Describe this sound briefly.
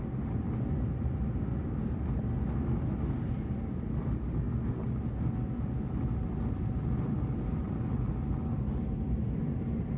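Maruti Suzuki Eeco petrol van cruising at highway speed, heard from inside: a steady, loud mix of engine drone, tyre rumble and wind noise.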